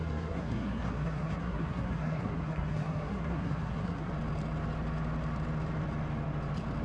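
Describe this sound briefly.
Walker riding mower's engine running steadily under load while cutting grass.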